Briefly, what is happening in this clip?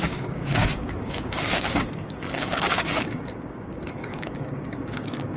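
Plastic courier mailer bag crinkling and rustling as it is picked up and handled.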